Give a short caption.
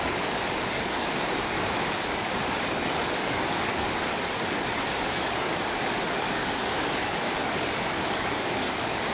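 Floodwater rushing and pouring, a steady, loud, unbroken rush of water.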